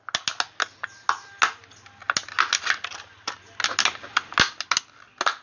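Thin plastic water bottle crackling and crinkling in the hands as it is worked and trimmed with a small pocket knife: irregular sharp crackles and clicks.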